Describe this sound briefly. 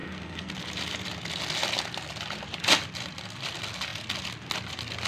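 Thin clear plastic packaging bag crinkling and crackling as a child's fingers pick and tear at it to free a plastic mask.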